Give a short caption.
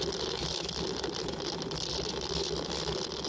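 Bicycle ridden uphill over rough, patched tarmac: faint tyre rumble and a constant light rattle of the bike and its handlebar-mounted camera.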